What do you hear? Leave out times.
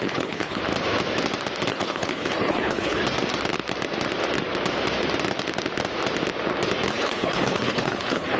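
Professional fireworks display: a dense, continuous crackling of many small bursts going off in quick succession, with no pauses.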